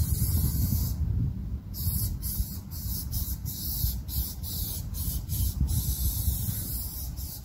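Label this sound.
spray can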